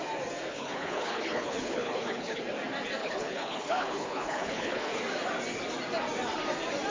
public entering theatre
recording stops where the performance starts